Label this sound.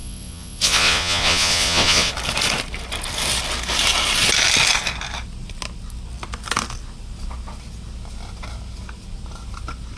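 snack wrapper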